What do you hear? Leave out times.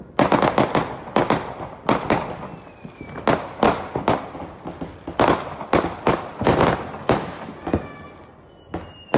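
New Year's fireworks: a rapid, irregular barrage of loud rocket and firecracker bangs, often several close together.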